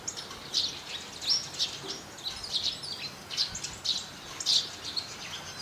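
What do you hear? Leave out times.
Mixed flock of hawfinches and tree sparrows giving constant short, high chirps and calls, many overlapping.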